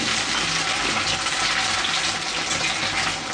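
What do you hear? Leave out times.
Potato chunks frying in hot oil in a kadhai.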